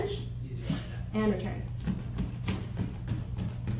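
Two short bursts of a person's voice in a room, then a few soft, irregular taps.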